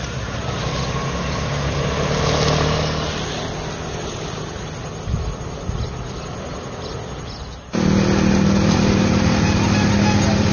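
Motorcycle engine running steadily at low speed close by, with wind rush. About two-thirds of the way through, the sound cuts off abruptly to a louder, steadier engine hum.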